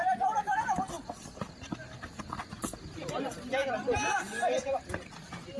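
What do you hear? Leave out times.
Voices calling and shouting across an outdoor football pitch, with background chatter.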